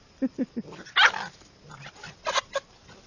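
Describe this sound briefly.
A puppy yapping and yelping in short separate bursts while play-fighting with a rooster, opening with one loud sharp cry.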